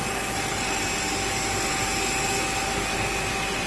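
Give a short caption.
Richpeace automatic single-head template sewing machine running, its head stitching and its gantry motors driving, with a steady mechanical noise throughout.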